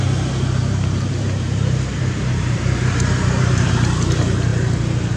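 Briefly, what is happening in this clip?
A steady low motor hum under constant background noise.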